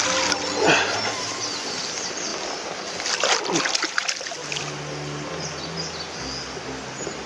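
A rainbow trout thrashing at the water's surface as it is scooped into a landing net, splashing in bursts about half a second in and again around three and a half seconds in.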